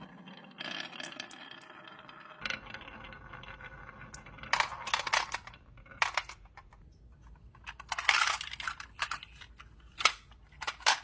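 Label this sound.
marble run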